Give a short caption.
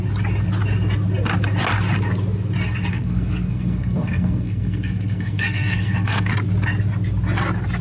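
Hot Wheels blister-pack cards being handled and shuffled on a store shelf: scattered scrapes, clicks and plastic rustles over a steady low hum.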